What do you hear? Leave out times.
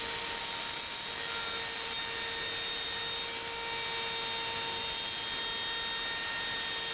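Electric wood router running steadily at high speed, its bit cutting a groove in a wooden board: a loud rushing noise with a steady high whine.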